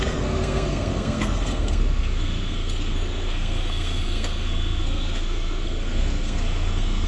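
Motorhome's engine and road noise heard from inside the cab while driving: a steady, low-pitched drone with no sharp events.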